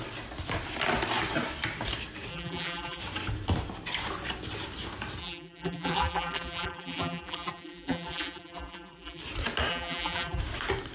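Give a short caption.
Cardboard box being opened by hand: flaps pulled back and cardboard rubbing and scraping, with scattered sharp knocks and clicks.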